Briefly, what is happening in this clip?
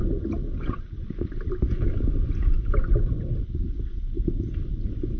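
Muffled underwater sound picked up by a submerged camera: a low, uneven rumble of water moving around the housing, with scattered faint clicks and crackles.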